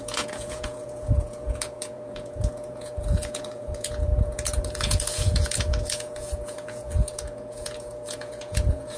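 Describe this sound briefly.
A sheet of origami paper being folded and creased by hand: irregular soft crackles and taps as the paper is handled and pressed down, over a faint steady hum.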